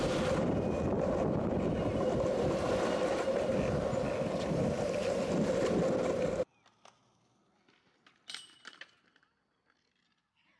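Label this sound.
skateboard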